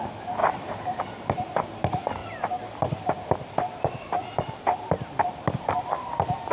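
A football being juggled on the feet: sharp thuds of the ball against the foot, about two a second, becoming strong and regular about one and a half seconds in.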